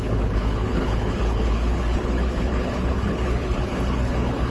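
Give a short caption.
JCB Fastrac 3185 tractor's diesel engine running steadily under way, heard from inside the cab. Its low drone steps to a new pitch a few times.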